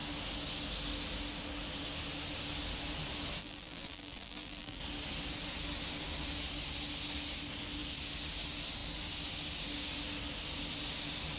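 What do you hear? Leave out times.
Gravity-feed compressed-air spray gun hissing steadily as it atomises clear coat onto a car hood, over a steady low hum. The hiss swells and eases slightly with each pass.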